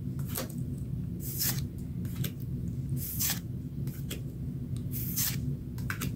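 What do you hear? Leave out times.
Pokémon trading cards being flipped through one at a time from a freshly opened booster pack.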